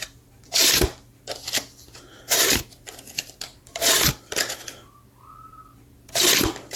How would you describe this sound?
Sound effects > Objects / House appliances
GAMEMisc-Samsung Galaxy Smartphone, CU Card, Swipe Out of Dealer Shoe Nicholas Judy TDC
A card swiping out of a dealer shoe.
dealer, card, Phone-recording, shoe, foley, swipe